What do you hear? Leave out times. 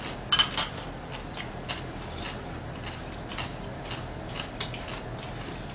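Metal spoons and chopsticks clicking and scraping against ceramic bowls as two people eat.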